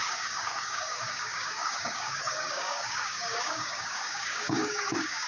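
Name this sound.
pouring water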